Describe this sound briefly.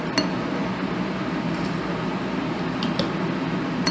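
A plastic ladle clinking lightly against a glass mixing bowl a few times as aloe vera hand gel is scooped out, over a steady background hum.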